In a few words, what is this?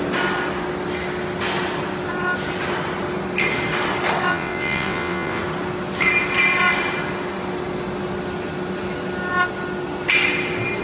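CNC router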